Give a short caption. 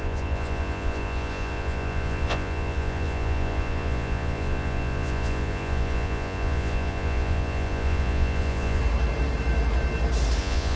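Canadian National freight train rolling across a steel railway bridge, heard from a distance as a steady low rumble.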